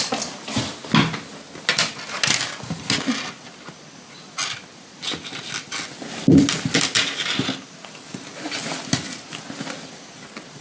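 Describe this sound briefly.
A kitten scuffling with a fibrous cat toy on a wooden floor: scattered scratching, rustling, claw clicks and pattering, with a few louder thumps.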